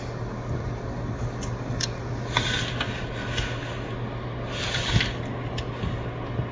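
Pilatus PC-12 single-engine turboprop passing high overhead, a faint steady drone. Two brief rustling noises come about two and a half and four and a half seconds in.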